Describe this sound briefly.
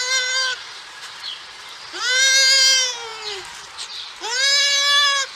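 Bush dog giving a series of calls.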